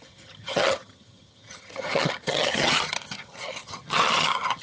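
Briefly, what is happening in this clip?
Rustling and crackling handling noise close to the microphone, in several loud bursts with short pauses between them.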